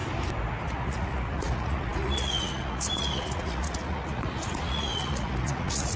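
Tennis ball being hit back and forth in a rally, sharp knocks off the racquets and hard court, the loudest about one and a half seconds in, over a steady low rumble. A few short, falling bird chirps come through in the middle.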